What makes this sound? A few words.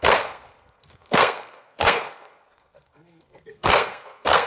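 pistol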